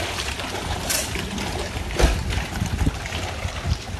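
Water splashing and lapping as a school of fish thrashes at the surface, feeding. There are a few louder splashes, the biggest about two seconds in, over a low steady rumble.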